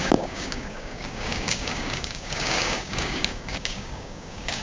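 Mechanical clicking from a TAC-41A bolt-action airsoft sniper rifle being cycled between shots: one sharp click about a third of a second in, then a few fainter clicks and some rustling of handling.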